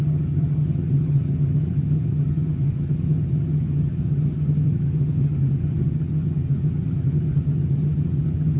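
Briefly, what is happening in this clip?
Steady, low in-flight cabin rumble of a Boeing 787-9, engine and airflow noise heard from a window seat inside the cabin, with no change in level.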